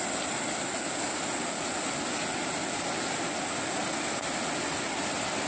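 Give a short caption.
Sarapiquí River rapids rushing below, a steady wash of water noise, with a steady high-pitched hiss above it.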